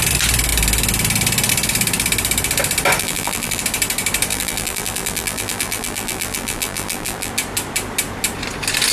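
Bicycle rear freehub pawls ticking rapidly as the rear wheel spins freely, the ticks slowing as the wheel coasts down and stopping near the end. A couple of light knocks come from the derailleur work early on.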